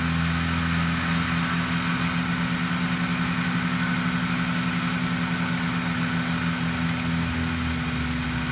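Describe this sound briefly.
Lada Niva's engine running at a low, steady pace as the car crawls through soft marshy ground. The note holds almost constant the whole time, with no revving.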